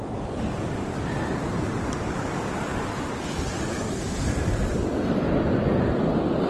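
Surf breaking on the beach with wind buffeting the microphone: a steady, noisy rush that grows gradually louder.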